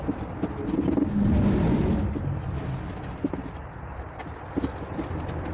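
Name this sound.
handling noise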